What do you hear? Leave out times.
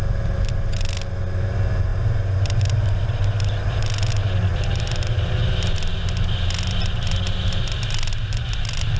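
Car driving on an asphalt road: a loud, steady low rumble of engine and tyres.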